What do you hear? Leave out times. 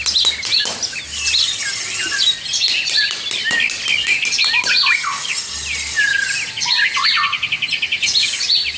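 Birds chirping and singing throughout, many short rising and falling calls, with scattered sharp clicks.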